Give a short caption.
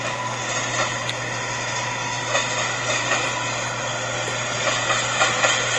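Freight cars of a passing train rolling on the rails.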